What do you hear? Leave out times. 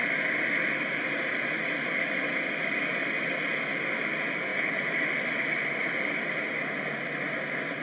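Automatic car-wash dryer blowers running, heard from inside the car cabin as a loud, steady, even rush of noise.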